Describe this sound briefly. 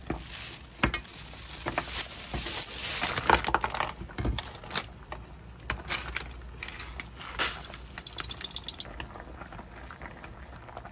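Soup broth boiling in a stainless steel saucepan, with splashes and clinks against the pot as dumplings and a block of instant noodles go in and are stirred with chopsticks.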